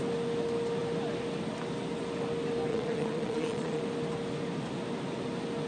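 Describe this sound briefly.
Steady cabin noise inside an Embraer 175 regional jet taxiing: an even rush of engine and air-conditioning noise with a constant single-pitched whine.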